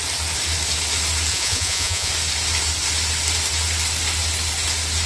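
Vegetable stir-fry sizzling steadily in hot oil in a frying pan, with a steady low hum underneath.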